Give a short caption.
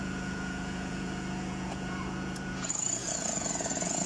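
An engine running steadily at constant speed, an even hum.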